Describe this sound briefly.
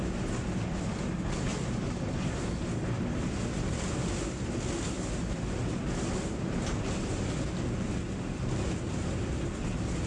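Tram running along its track, heard from on board: a steady, loud rumble of wheels on rails.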